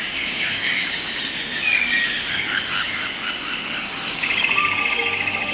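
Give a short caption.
A mixed chorus of wild birds calling and singing at once: chirps, rapid trills and whistled glides.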